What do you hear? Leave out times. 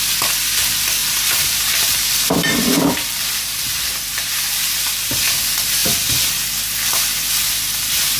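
Chicken and vegetables frying in a hot frying pan and being stirred with a spatula.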